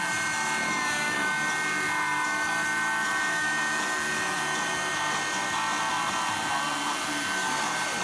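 Glow-fuel (nitro) engine of a radio-controlled model helicopter running at high revs in flight: a steady high-pitched whine over a rushing hiss, dipping slightly in pitch about a second in.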